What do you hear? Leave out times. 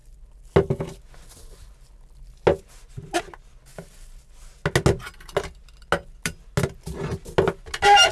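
Glass jars and an electric hot plate handled and set down on a wooden tabletop.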